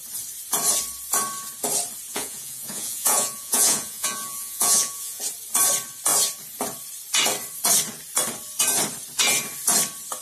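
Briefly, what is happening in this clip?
Chopped onion dropped into hot oil in a metal kadai, setting off a loud sizzle that slowly dies down.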